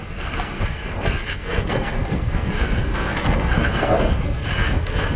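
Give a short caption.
Mountain bike rolling down a dirt trail, with wind buffeting the camera microphone and the clatter of tyres and bike over the ground.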